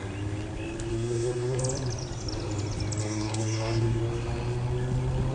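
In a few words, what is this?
motor hum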